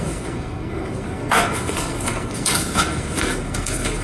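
Small cardboard box being handled and opened by hand: one sharp snap about one and a half seconds in, then a run of lighter clicks and rustles from the cardboard flaps.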